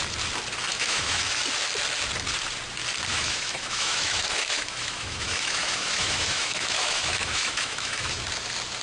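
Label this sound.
paper money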